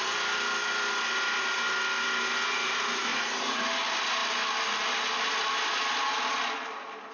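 Delta 13-spindle line boring machine running, its motor and spindles whirring steadily with a few steady tones as the row of bits bores shelf-pin holes into a plywood board. About six and a half seconds in it winds down, and a single sharp knock follows near the end.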